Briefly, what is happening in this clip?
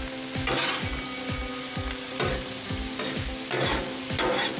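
Chopped onions, carrots and cabbage sizzling on a Blackstone flat-top griddle while being stirred with metal spatulas. Sharp clacks and scrapes of the spatulas on the griddle's steel top come now and then.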